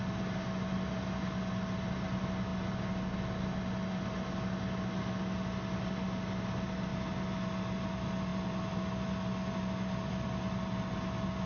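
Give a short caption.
Steady drone of a helicopter's engine and rotor heard from inside the cabin: an even hum with a constant low tone under a wash of engine and air noise.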